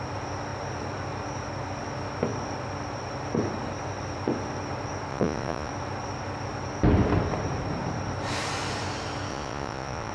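Fireworks bursting at a distance: four sharp pops from small shells, then a single loud boom about six and a half seconds in that rolls away, with a brief hiss just after.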